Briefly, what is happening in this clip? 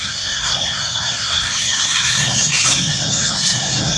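Steady chirring of insects in the background, a continuous high hiss.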